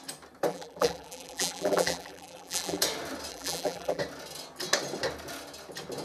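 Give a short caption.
Hydraulic shop press being worked to press a bearing onto a steel spindle: rapid, irregular metallic clicking and clatter in two long spells.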